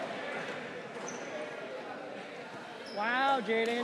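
Murmur of voices in a gym, then about three seconds in a loud shout from one person in two parts, the first rising and falling in pitch, the second held level.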